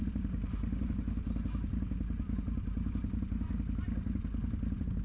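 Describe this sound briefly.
ATV engine running steadily at low revs while the quad rolls along a rough dirt trail.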